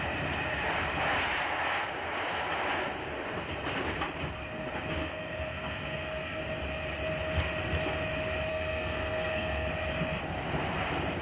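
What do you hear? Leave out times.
Class 310 electric multiple unit running on the line.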